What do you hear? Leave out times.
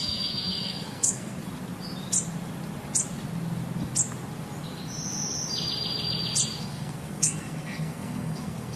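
Birds chirping: many short, sharp high chirps.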